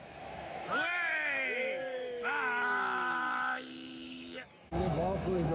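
Football stadium crowd groaning: one loud falling 'ooh' about a second in, then a held shout from nearby fans. The sound cuts off suddenly about five seconds in, and a man starts talking just before the end.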